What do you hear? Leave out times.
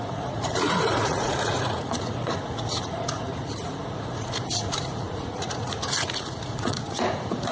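Green floral tape pulled off its roll with a soft rustle.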